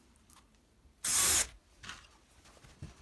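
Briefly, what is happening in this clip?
Cordless drill with a drill-countersink bit boring a row of pilot holes into a wooden board.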